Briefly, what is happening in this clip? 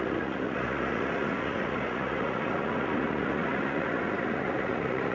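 N700-series Shinkansen bullet train approaching at speed.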